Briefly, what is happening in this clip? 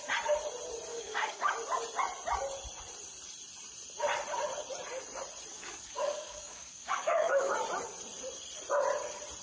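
Dogs barking and whining again and again.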